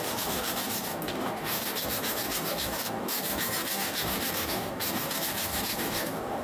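Wire brush scrubbing forge scale off a hot, flat forged steel leaf lying on the anvil face, in fast back-and-forth strokes that ease off near the end. This is the cleaning of the leaf's back side before it is shaped.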